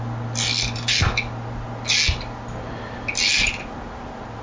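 Socket ratchet clicking in short bursts, four strokes about a second apart, as plugs and a fitting are tightened into the ports of an oil filter sandwich plate, with one sharp knock a little over a second in.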